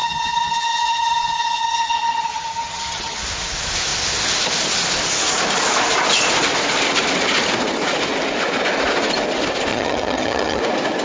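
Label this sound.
steam train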